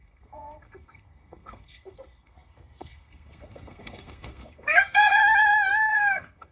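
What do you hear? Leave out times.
Chickens clucking on and off.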